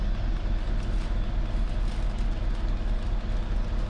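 Steady low hum of running machinery, a constant deep drone that does not change.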